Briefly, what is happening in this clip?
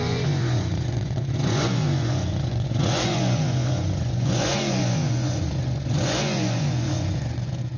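A Yamaha MT-07's parallel-twin engine is revved over and over in short blips through a stainless twin-outlet aftermarket silencer.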